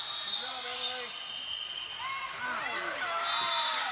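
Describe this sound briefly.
Indoor volleyball play: the ball being struck and bouncing, short high sneaker squeaks on the court, and many overlapping voices of players and spectators talking and calling out.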